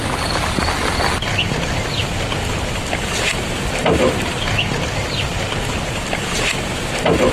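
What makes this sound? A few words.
outdoor ambience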